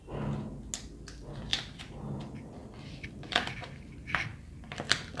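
A sealed paper envelope being opened by hand, its taped flap peeled back: paper crackling with a run of sharp clicks and snaps that come more often toward the end.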